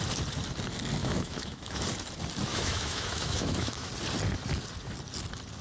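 Rustling and crackling of potato foliage and soil as potato plants are gripped and tugged up out of the ground by gloved hands, irregular, with a few louder surges a little past the middle.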